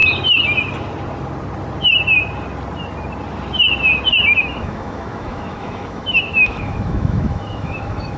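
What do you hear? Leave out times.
Grey-headed bullfinch calling.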